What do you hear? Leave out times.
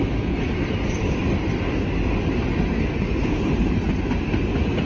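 Empty coal hopper cars of a long freight train rolling past at speed: a steady loud rumble and rattle of steel wheels on rail.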